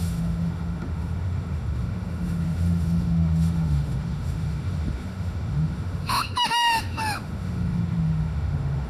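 A young rooster gives one short, high, broken crow, about a second long, two-thirds of the way in: a cockerel just beginning to learn to crow. A steady low hum runs underneath.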